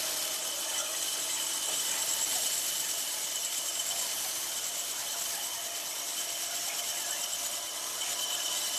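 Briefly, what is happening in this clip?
Corded electric chainsaw running and cutting into a log.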